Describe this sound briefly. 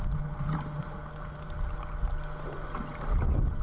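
Muffled underwater rumble of water moving against a diving camera's waterproof housing.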